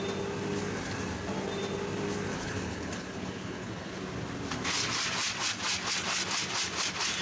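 Dried peas swishing and rattling in a large aluminium pot as it is shaken back and forth, about four to five shakes a second, starting about halfway in and stopping just before the end; the shaking coats the peas in turmeric masala.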